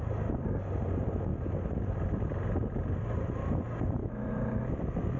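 KTM 390 Adventure's single-cylinder engine running at a steady cruise, with wind rushing over the microphone.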